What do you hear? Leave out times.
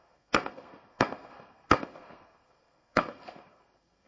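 Rifle shots at an IPSC rifle stage.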